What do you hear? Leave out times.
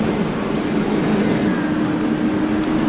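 Motorboat engines running with a steady drone over a loud, continuous rush of water and wind.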